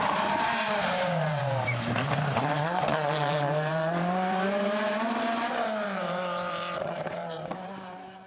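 Peugeot 106 rally car's engine revving hard, its pitch dropping about one and a half seconds in as the driver lifts off, then climbing again before it fades away into the distance. The sound cuts off abruptly near the end.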